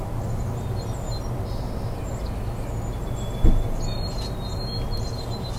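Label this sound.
bird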